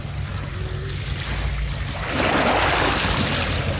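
Small waves lapping on a sandy shore, one wash of surf swelling up about two and a half seconds in and fading, over a steady low rumble of wind on the microphone.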